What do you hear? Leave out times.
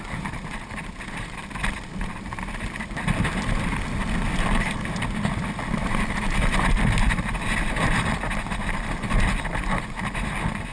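Wind buffeting the microphone of a helmet-mounted action camera as a mountain bike rolls over dirt and rock, with the bike knocking and rattling over bumps.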